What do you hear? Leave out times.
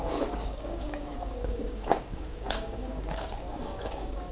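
A person chewing paratha with egg tadka by mouth close to the microphone, with frequent short clicks from chewing throughout.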